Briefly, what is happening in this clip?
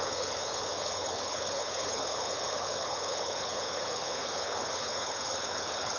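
Steady chorus of crickets, several high tones held without a break, over a faint even rushing hiss.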